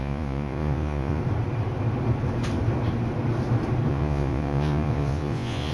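Commuter train running along the track, heard from inside the car: a steady low rumble with a couple of sharp clicks about two and a half and five seconds in.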